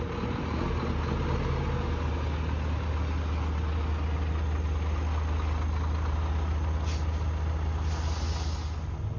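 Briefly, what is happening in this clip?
Heavy truck's diesel engine running steadily.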